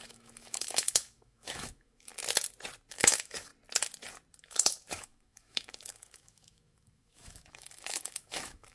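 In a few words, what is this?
slime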